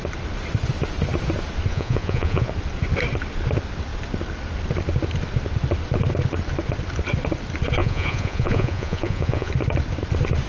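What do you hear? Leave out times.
Footsteps crunching through wet fallen leaves, heard as irregular soft crackles over a low, uneven rumble of movement noise on the walking camera.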